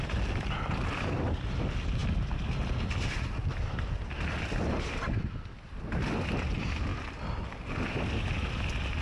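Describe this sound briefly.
Mountain bike descending a gravel forest track: tyres rattling and crunching over the stones with wind rushing across the action camera's microphone, a steady rumble that lulls briefly a couple of times.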